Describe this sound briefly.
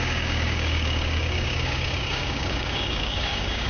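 Road traffic: a heavy goods truck's engine running as it passes close, over a steady rumble of traffic.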